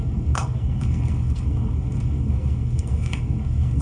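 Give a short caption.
Fingertips poking into homemade pink slime made of glue, detergent and contact solution, giving about five short, sharp wet squelching pops over a steady low hum.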